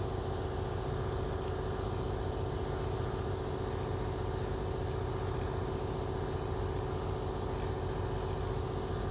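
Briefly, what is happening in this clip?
Ferry boat's engine running steadily while underway across open water, a constant drone with an unchanging pitch over a low rumble.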